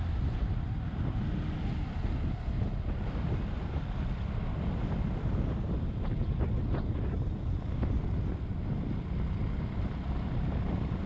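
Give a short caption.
Bajaj Avenger 220 motorcycle on the move, its running drowned in a steady heavy rumble of wind buffeting the microphone.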